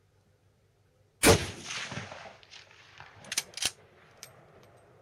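A single rifle shot from a Swiss K31 carbine in 7.5×55 mm Swiss, with a short echoing tail. About two seconds later come a few sharp metallic clicks as the straight-pull bolt is worked to eject the case and chamber the next round.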